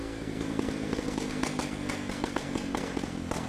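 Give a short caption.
Honda XR250 Tornado's single-cylinder four-stroke engine through a Belparts Classic exhaust, with a deep, muffled note.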